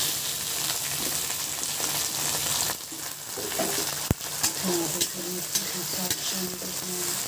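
Tomato pieces hitting hot mustard oil in a kadhai with fried onions and green chilies: a loud sizzle breaks out at once and carries on steadily, with the spatula clicking and scraping against the pan as the tomatoes are stirred in.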